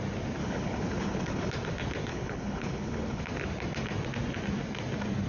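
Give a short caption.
Guinea pig crunching a dried pea treat.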